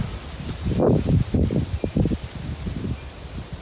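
Irregular low thumps and rustling close to the microphone, the loudest about a second in: handling and movement noise as the camera and the man holding up the string shift position.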